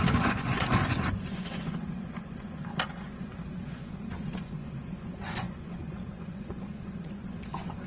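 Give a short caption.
Kitchen prep sounds.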